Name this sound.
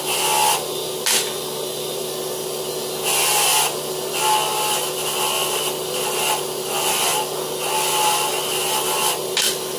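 angle grinder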